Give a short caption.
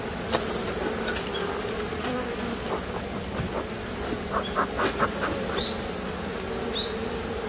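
Honeybees buzzing around a wooden hive box, a faint steady hum, with scattered light clicks and a few short high chirps.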